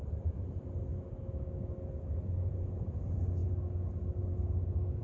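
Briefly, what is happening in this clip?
Steady low rumble of harbour ambience with a faint, steady machine hum over it.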